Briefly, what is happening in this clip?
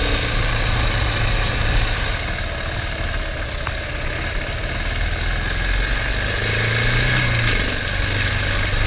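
Husqvarna 701 Enduro's single-cylinder engine running under way off-road, heard from onboard.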